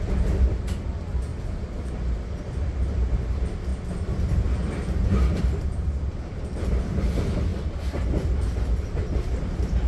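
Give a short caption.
Inside a 1962 Budd gallery commuter car moving along the line: steady low rumble of the car's wheels on the rails.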